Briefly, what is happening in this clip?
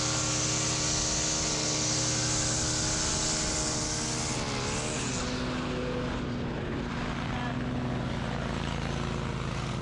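Zero-turn riding mower engine running steadily under load with the blades engaged, its pitch dipping briefly a few times.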